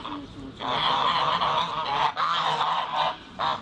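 Loud, continuous honking calls from several birds calling over one another, in short overlapping bursts, with brief lulls about half a second in and again near the end.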